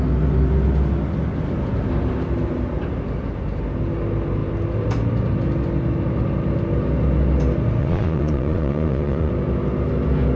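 City bus engine running steadily, a low hum with slowly shifting pitch, with a few sharp clicks about four and a half and seven and a half seconds in.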